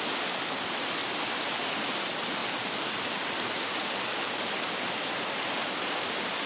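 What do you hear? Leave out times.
Mountain trout torrent rushing over rocks in white-water rapids: a steady, loud rush of water.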